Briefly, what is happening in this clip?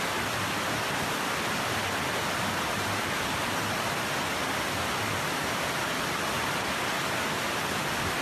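Shallow, rocky river rushing over stones and small rapids: a steady, unbroken sound of flowing water.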